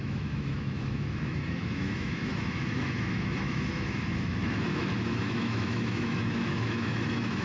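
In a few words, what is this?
dirt bike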